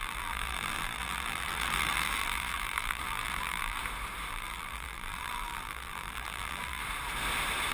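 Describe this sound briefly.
Wind rushing past a paraglider pilot's camera in flight: a steady airy hiss that swells and eases several times.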